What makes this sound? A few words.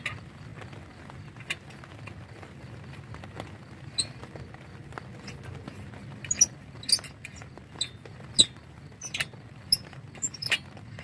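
clicks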